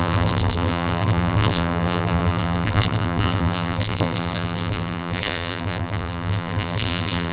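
Scattered faint metallic clicks and taps as a three-jaw oil filter wrench on a ratchet is worked against a car's oil filter to loosen it, over a faint low hum.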